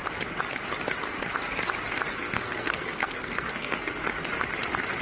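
A large theatre audience applauding steadily, many hands clapping at once.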